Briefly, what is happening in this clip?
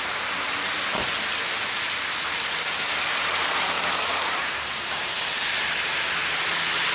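Steady rushing noise of a splashing park fountain mixed with road traffic.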